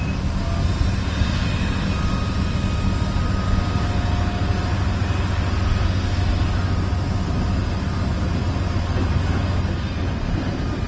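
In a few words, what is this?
diesel engine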